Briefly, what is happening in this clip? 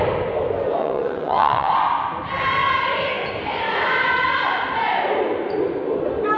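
A group of girls' voices chanting a team cheer together in long drawn-out calls, echoing in a large gym.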